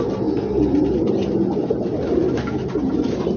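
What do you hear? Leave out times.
Domestic pigeons cooing steadily, a continuous low, wavering murmur, with a few light handling clicks.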